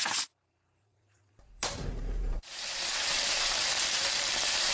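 A short whoosh, then a click with a brief low rumble. About two and a half seconds in, a steady sizzle of food frying in a pot over a fire starts, builds briefly and then holds.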